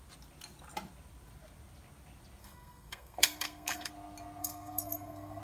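Small metal clicks and taps from handling the industrial sewing machine's presser foot and plate. About three and a half seconds in, a louder cluster of clicks, like a switch, sets off a steady electric hum that grows stronger near the end, with a faint rising whine.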